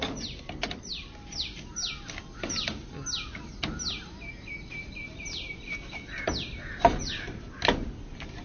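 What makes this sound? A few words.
PVC pipe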